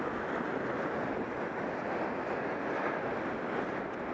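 Ocean surf breaking on a sandy beach, a steady rush, mixed with wind buffeting the microphone.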